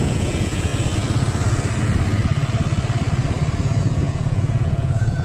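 Motorbike engine running with a steady low drone, amid street noise.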